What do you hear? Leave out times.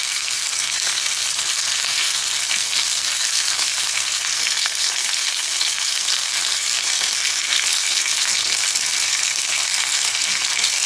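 Ostrich steak frying in hot sunflower oil in a small cast-iron skillet: a steady sizzle.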